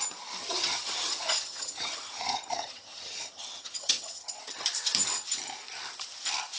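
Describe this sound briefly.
English Bulldogs moving about on a hardwood floor: many light claw clicks.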